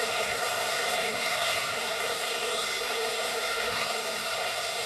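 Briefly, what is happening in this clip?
A 250-size racing quadcopter's four Emax MT2204 2300KV brushless motors with Gemfan 5x3 three-blade props, whining steadily in flight. The pitch wavers up and down a little as the throttle changes.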